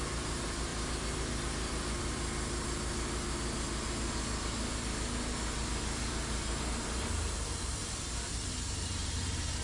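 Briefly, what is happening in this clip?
Wood-Mizer LT15 Wide bandsaw mill running, its engine driving the band blade through a hemlock log with a dense, steady hiss.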